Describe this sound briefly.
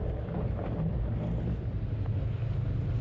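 Sportfishing boat's engine running steadily with a low, even hum.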